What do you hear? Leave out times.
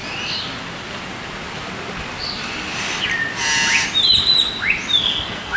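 Small birds chirping.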